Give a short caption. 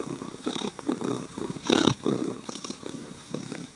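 Calico cat purring with the microphone close against its fur, with rubbing and scuffing from the phone touching the fur.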